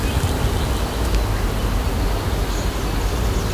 Recorded: February 2022
Location: Volcanoes National Park, Hawaii
Content: Bird calls and songs in rainforest